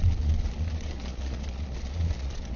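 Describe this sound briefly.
Car driving along a rain-wet expressway: a steady, deep road and tyre rumble with a fainter hiss of rain and wet spray.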